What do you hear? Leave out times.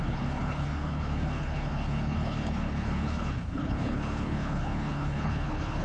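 CFMoto ZForce 500 UTV engine running hard at high revs under load on an off-road climb, its pitch shifting.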